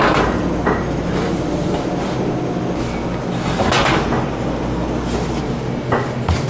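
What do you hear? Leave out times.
Bakery work clatter: a few sharp knocks and small clicks of pans and tools over a steady machine hum.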